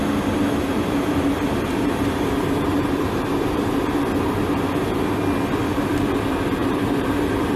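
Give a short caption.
Steady cockpit noise of a DC-9-14 airliner on approach: an even rush of airflow and engine noise with a steady low hum running through it.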